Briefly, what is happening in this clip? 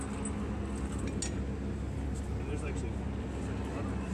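Steady street noise with a low engine hum, broken by scattered sharp metallic clinks and jangles of small hard objects handled in a bag.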